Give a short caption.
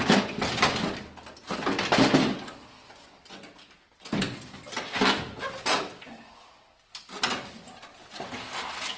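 Sheet-steel floor pan clanking and scraping against the car's floor and body as it is fitted into the footwell, in a series of irregular knocks and rattles.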